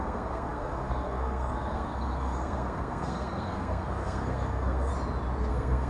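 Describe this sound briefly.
Irish Rail 22000 class diesel multiple unit approaching.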